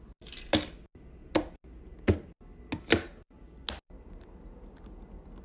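Diamond painting drill pen tapping resin drills onto the sticky canvas: six sharp clicks in the first four seconds, then only faint light ticks.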